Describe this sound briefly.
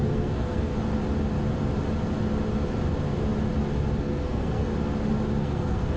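Steady flight-deck noise of an Airbus A340-300 climbing after takeoff: an even rush of air and engine noise with a constant low hum underneath.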